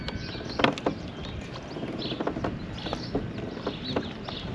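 Small birds chirping repeatedly over a low, steady outdoor background, with a couple of sharp knocks about half a second in.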